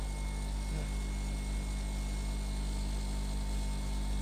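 Steady mechanical hum of a continuously running machine, with a few constant tones over a deep drone.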